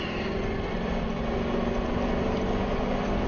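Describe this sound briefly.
Steady vehicle noise with a low hum, the engine and road noise of a car heard from the vehicle the footage is shot from.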